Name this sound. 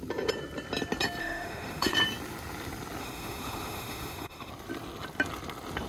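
cooking pot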